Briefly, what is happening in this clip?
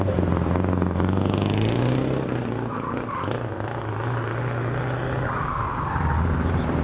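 Tuned Scania V8 truck engine, claimed at over 1000 hp, revving hard as the truck accelerates away: a loud, open exhaust note whose pitch rises and falls several times.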